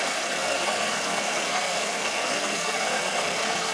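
Ford Model T's four-cylinder flathead engine running steadily as the car drives along the road, mixed with road and wind noise.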